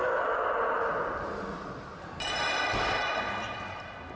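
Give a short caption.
A loaded barbell with bumper plates dropped onto a lifting platform again and again, about six crashes that each ring and die away slowly in a large, echoing hall.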